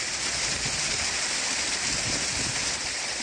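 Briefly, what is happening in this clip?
Small waterfall on a hill burn rushing steadily over rocks, in spate and carrying far more water than usual.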